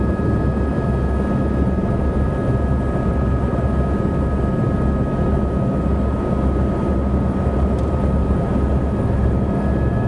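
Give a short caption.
Tour helicopter's turbine engine and rotor running, heard from inside the cabin while it sits on the ground: a steady low rotor throb under a constant high turbine whine.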